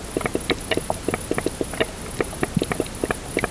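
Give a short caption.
Underwater crackle: a dense, irregular stream of small sharp clicks and ticks, heard through a submerged camera.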